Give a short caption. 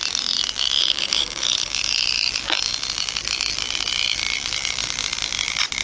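High-voltage discharge crackling and hissing at the electrodes of a homemade ozonator.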